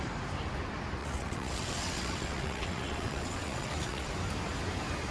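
Steady outdoor city ambience: a low rumble of distant traffic under an even hiss, with a few faint ticks.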